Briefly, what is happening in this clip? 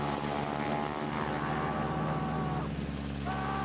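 Radial engine of a Boeing Stearman biplane running steadily in flight, a continuous even-pitched note whose pitch steps slightly a couple of times.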